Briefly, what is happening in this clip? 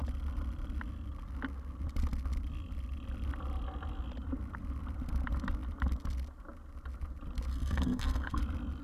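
Mountain bike ridden fast over a rough dirt singletrack, heard from a camera carried on the bike or rider: a steady low rumble of wind and vibration with frequent clicks and rattles as the wheels hit stones and roots.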